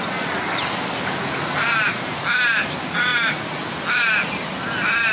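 A bird calling five times in a row from about one and a half seconds in: short, arching calls a little under a second apart.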